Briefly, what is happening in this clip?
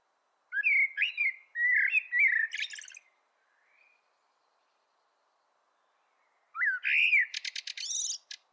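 Northern mockingbird singing.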